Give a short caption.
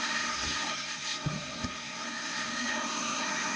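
Hart 6-gallon 5 HP wet/dry shop vac running with a steady whine.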